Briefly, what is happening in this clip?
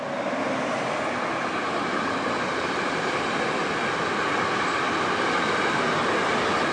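Electric-hauled freight train of tank wagons passing close by.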